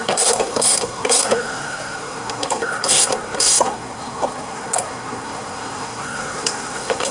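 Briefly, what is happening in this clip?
Socket ratchet wrench clicking as a nut on a lawn mower's drive-wheel assembly is turned.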